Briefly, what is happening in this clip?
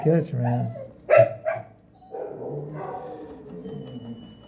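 Shelter dogs barking in repeated bouts.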